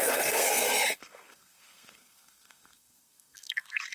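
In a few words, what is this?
eating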